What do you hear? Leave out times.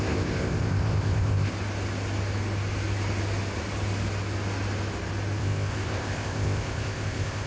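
Hobart commercial undercounter dishwasher.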